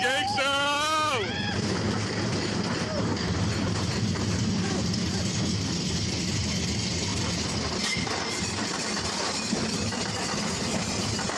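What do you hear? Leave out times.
The Giant Dipper's wooden roller coaster train rumbles along its track in a steady running noise.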